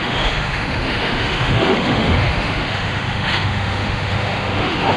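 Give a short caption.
Steady hiss of a soft-wash gun spraying water at low pressure, with a low steady hum underneath.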